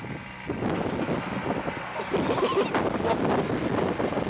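Kubota riding mower's engine running as it drives toward a bush, with heavy wind buffeting on the microphone.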